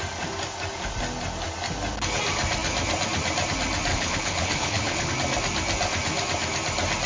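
KitchenAid stand mixer running steadily, its wire whisk beating a bowl of mashed potatoes; the motor gets louder and brighter about one and a half seconds in.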